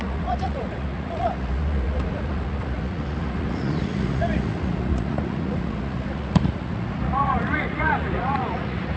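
Footballers shouting to each other over a steady low rumble, with one sharp knock of the ball being kicked about two-thirds of the way through.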